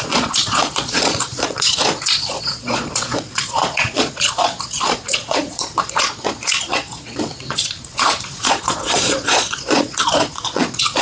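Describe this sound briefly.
Close-miked chewing and crunching of food, with many quick wet mouth clicks and crunches throughout; the food is rice with spicy pork fry and raw red onion, eaten by hand.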